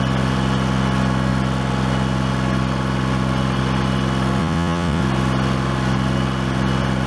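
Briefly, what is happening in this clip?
1981 John Deere 1050 tractor's three-cylinder diesel engine running steadily under load while pulling moldboard plows through the soil.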